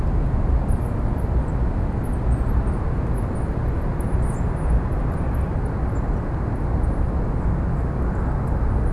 Austin, Lady Bird Lake Trail, Bats
USA, Austin, Texas, Bats, Binaural
TX, USA